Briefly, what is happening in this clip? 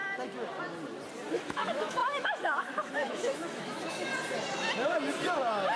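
Indistinct chatter and calls of spectators echoing in a large sports hall, opening with a loud shout.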